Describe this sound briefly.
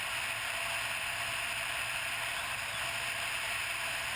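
Onboard sound of a Suzuki DR800 motorcycle on the move: steady wind rush over the camera microphone with the big single-cylinder engine running underneath at an even pace.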